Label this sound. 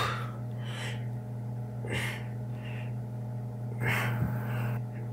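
breathing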